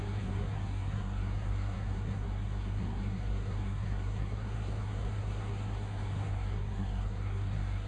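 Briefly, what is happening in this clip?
Engine of a truck-mounted tree spade running steadily with a low, even hum.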